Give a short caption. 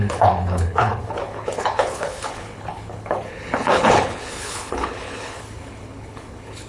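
Metal hand tools clinking and clattering as they are rummaged through in a metal tool case and set down on a tile floor.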